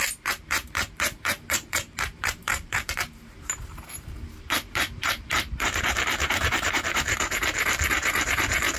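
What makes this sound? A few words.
stone abrading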